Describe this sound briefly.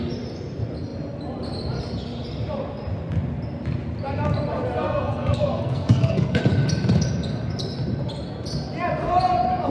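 A basketball bouncing on a hardwood gym floor in play, with players' voices calling out, echoing in a large hall.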